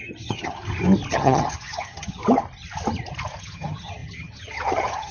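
Muddy water sloshing, splashing and trickling as hands dig around a tractor's rear tyre stuck in mud. Low voices come in between.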